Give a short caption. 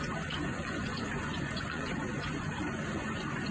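Newborn puppies suckling at their mother: faint, irregular wet smacking and clicking over a low steady hiss.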